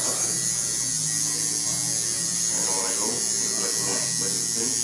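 Electric tattoo machine buzzing steadily with an even low hum.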